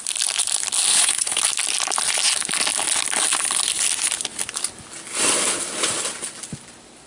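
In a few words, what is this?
card pack wrapper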